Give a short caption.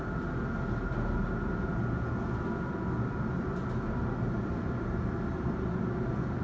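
Elevator car travelling down its shaft: a steady, loud rumble with a faint high whine held over it.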